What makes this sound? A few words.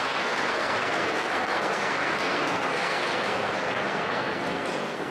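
applause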